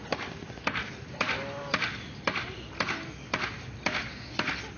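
Steady chopping, like a blade striking a chopping block: sharp knocks at an even pace of about two a second.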